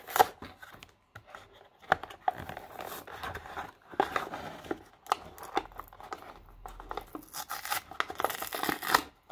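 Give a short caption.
Cardboard candy box and its foil-lined inner bag being torn open by hand: short, irregular ripping and crinkling noises.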